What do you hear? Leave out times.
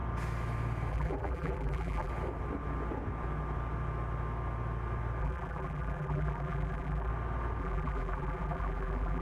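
Inside a car of an Odakyu 1000-series electric train, the loud steady drone of its air conditioning and under-floor equipment, with a deep low rumble.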